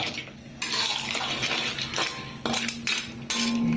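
Metal spatula stirring small snails in their shells through sauce in a wok, scraping and clinking against the pan in repeated strokes that start about half a second in.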